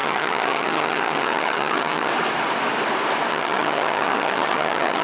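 Shallow rocky stream running over and between boulders: a steady rush of flowing water.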